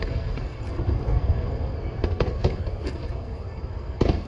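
Aerial fireworks display heard from a distance: a continuous low rumble of shell bursts with faint whistles sliding in pitch, then a cluster of sharp bangs about four seconds in.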